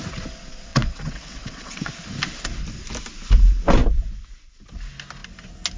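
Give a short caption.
Handling noises inside a car cabin.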